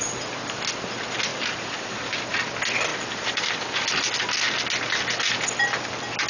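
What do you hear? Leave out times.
Cats eating together from one dish: a run of quick, irregular clicks and smacks of chewing and licking.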